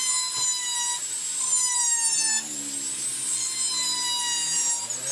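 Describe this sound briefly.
A handheld trim router runs with a steady high whine while shaping carved wood.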